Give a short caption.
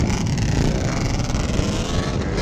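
Suzuki LT-Z400 sport quad's single-cylinder four-stroke engine revving up and down as it is ridden, under heavy wind noise on the camera's microphone.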